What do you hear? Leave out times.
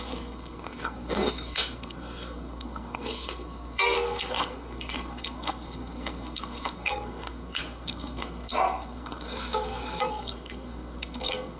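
Close-up mouth sounds of someone eating cheesy ramyun noodles and kimchi.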